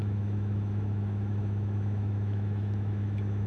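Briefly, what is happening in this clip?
Steady drone of a turboprop airliner heard from inside the cabin on descent to land: a deep, even propeller hum of unchanging pitch over a constant rush of air.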